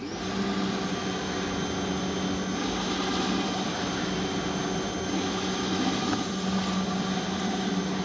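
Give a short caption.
Pressure washer running with a Ryobi surface cleaner attachment, its spinning spray bar blasting water onto concrete under the hood: a steady machine whine over a hiss of spray.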